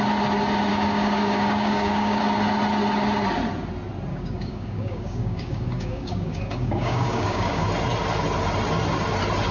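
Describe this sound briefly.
Espresso machine steam wand steaming milk in a jug.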